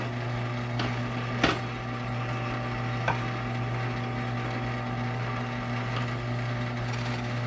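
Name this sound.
drill press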